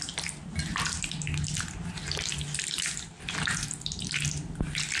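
Wet squelching of a hand kneading chicken pieces in a thick yogurt-and-spice marinade in a steel bowl, in irregular squishes, with one sharp click near the end.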